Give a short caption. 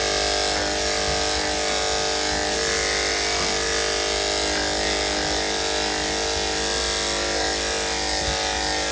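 Electric dog grooming clippers fitted with a #7 blade running steadily as they clip the coat, a constant motor buzz.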